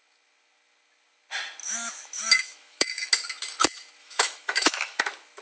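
A baby makes brief squeaky vocal sounds, then her spoon knocks on the plastic high-chair tray and food bowl about eight times over three seconds as she feeds herself.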